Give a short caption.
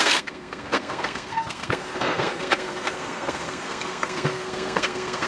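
Plastic dashboard trim and headlight fittings being pried and pulled off a light truck by hand: irregular clicks, snaps and scraping, with several sharper cracks along the way. A faint steady hum runs underneath.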